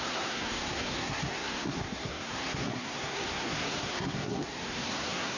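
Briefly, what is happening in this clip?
Ocean waves breaking against rocks, a continuous wash of churning white water. Wind buffets the microphone in gusts throughout.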